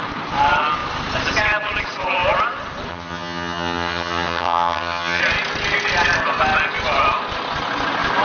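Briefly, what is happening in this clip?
A heavy vintage lorry runs as it drives slowly past, with indistinct voices.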